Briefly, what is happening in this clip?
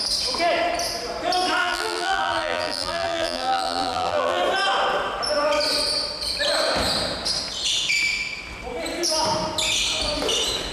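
A basketball dribbled on the hardwood floor of an indoor gym, its bounces coming in short runs, over the voices of players calling out on court.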